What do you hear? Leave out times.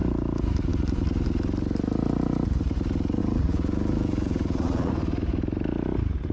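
Yamaha YZ250F four-stroke single-cylinder dirt bike engine being ridden hard.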